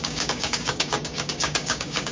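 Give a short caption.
A deck of tarot cards being shuffled by hand.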